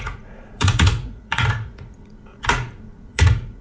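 Computer keyboard typing: a handful of separate, unevenly spaced keystrokes entering a date into a filter field.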